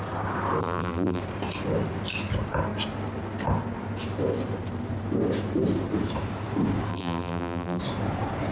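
Kitchen knife slicing and trimming sinew and fat from a raw beef heel muscle on a wooden cutting board: faint, irregular cutting and scraping strokes with a few light knocks of the blade on the board.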